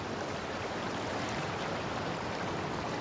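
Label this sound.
ocean waves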